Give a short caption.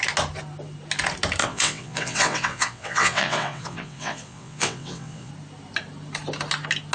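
Irregular clicks, taps and knocks of plastic reagent bottles, screw caps and tubing being handled and set down on a table, with short rustles in between. A low steady hum runs underneath.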